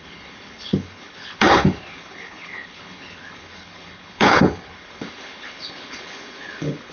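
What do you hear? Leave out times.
Light metal clicks and knocks from oiling and fitting a small engine's cam followers and camshaft into its cast-iron crankcase.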